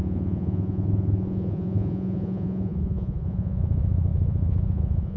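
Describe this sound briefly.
Motorcycle engine running steadily under way, a low continuous drone.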